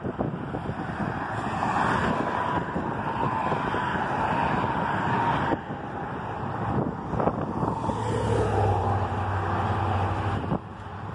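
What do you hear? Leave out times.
Traffic on a busy multi-lane road, cars passing with steady tyre and engine noise.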